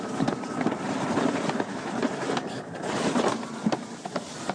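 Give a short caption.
Alpine slide sled rumbling and rattling down the slide's trough at speed, with many irregular knocks and bumps.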